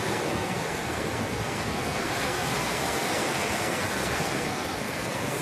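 Small surf breaking and washing up over flat wet sand at the shoreline: a steady, even hiss of waves and foam with no single crash standing out.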